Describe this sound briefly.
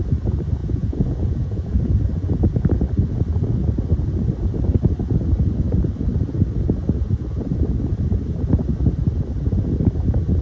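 Two small electric desk fans running together, a 6-inch Airflo and a 9-inch Challenge high-velocity fan on medium speed. A steady rush of air with gusty buffeting from the airflow hitting the microphone.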